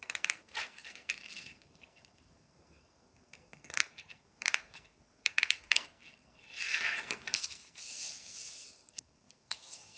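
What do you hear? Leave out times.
Scissors snipping through a plastic pot-bottom mesh, a strand at a time: a run of sharp, uneven clicks and crunches.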